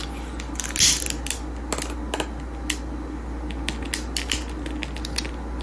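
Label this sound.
lighter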